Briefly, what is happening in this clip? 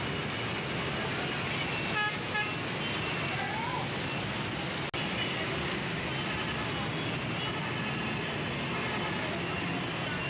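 Dense city street traffic of motorbikes, auto-rickshaws and cars.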